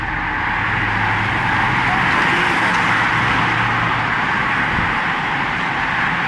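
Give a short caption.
Escort motorbikes passing early on.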